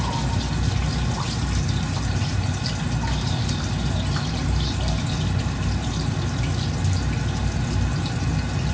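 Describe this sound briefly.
Pork belly deep-frying in a wok of hot oil: steady sizzling with many small pops and crackles.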